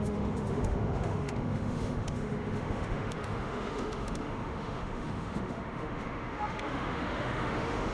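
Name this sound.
vehicle engine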